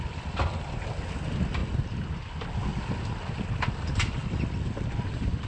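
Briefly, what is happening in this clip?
Twin Mercury outboard motors running at slow trolling speed, mixed with wind on the microphone and water washing along the hull, with a few short sharp clicks scattered through.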